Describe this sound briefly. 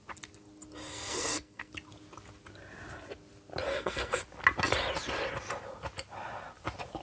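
Close-miked mukbang eating: irregular wet chewing of mouthfuls of kimchi stew with pork belly, tofu, sujebi dough flakes and black rice. Wooden chopsticks and a spoon click against the stainless pan and the rice bowl now and then.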